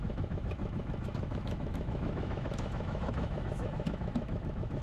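A fishing boat's engine running steadily, with light clicks and knocks scattered over it.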